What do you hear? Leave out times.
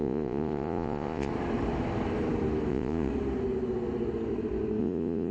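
Kawasaki Ninja H2's supercharged inline-four engine running under way, heard from the saddle.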